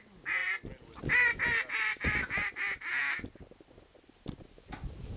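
A rapid series of about ten goose honks that comes faster after a second or so and stops about three seconds in.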